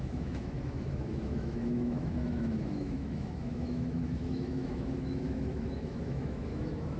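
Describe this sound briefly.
Motor vehicle engine running steadily over a low rumble.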